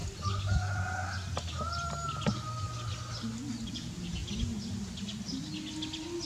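Animal calls: a few drawn-out pitched calls in the first half, a lower wavering call in the second half, and faint chirping and ticking throughout.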